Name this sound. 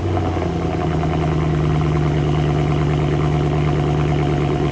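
car engine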